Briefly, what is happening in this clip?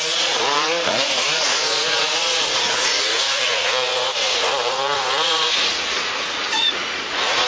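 Two-stroke Suzuki RM dirt bike engines revving hard, the pitch surging up and down quickly as the rear wheel spins and throws dirt.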